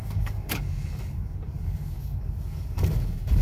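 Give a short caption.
Low, steady road and engine rumble inside a moving car's cabin.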